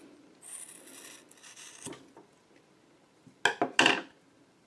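Scissors cutting through the thick rubber arm of a Stretch Armstrong toy: a soft scraping crunch of the blades about a second in, then two short, loud snips about three and a half seconds in as the hand comes off.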